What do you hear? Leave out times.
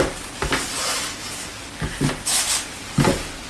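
Strips of cut T-shirt fabric being handled and slid over a tabletop: soft rubbing with a few light knocks of hands on the table.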